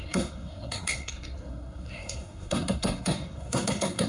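Large metal spoon knocking and clinking against a nonstick saucepan while stirring onions in melted butter: a single knock about a third of a second in, a couple near one second, then a quick run of knocks from just under three seconds to just past four.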